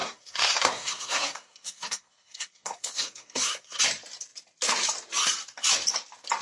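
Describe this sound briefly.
An old hand saw being levered and scraped under glued polystyrene foam insulation, cut into strips together with its mesh and putty, to tear it off a wall.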